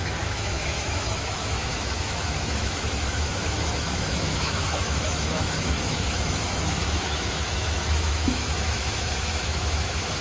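Steady hissing background noise with a constant low hum underneath, typical of a kitchen with a burner or fan running; a word of speech comes in at the very end.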